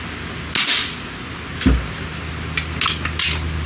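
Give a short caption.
Beeman R7 spring-piston breakbarrel air rifle firing a .177 pellet.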